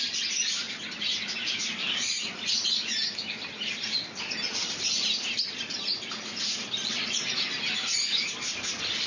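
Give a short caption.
Many finches chirping and calling at once, a dense, continuous chorus of high chirps.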